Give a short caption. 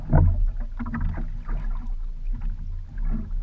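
Water slapping and splashing against the hull and outrigger of a small wooden outrigger boat, with a constant low rumble and irregular knocks.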